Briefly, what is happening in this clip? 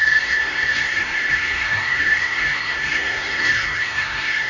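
Xiaomi Enchen Hummingbird electric hair clipper running, a steady buzz as it trims short hair at the back of the head.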